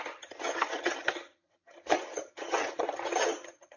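Loose metal drill bits clattering and clinking against one another and the plastic case as a hand rummages through them. The rattling comes in two spells with a short pause just under two seconds in.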